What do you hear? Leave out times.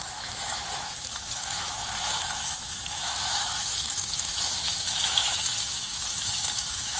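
Salmon fillets sizzling in hot oil in a frying pan.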